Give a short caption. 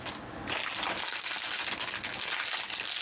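Small shiny plastic blind bag crinkling and crackling as it is handled and opened by hand.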